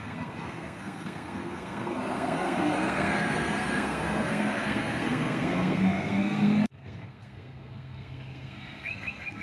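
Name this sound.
garbage truck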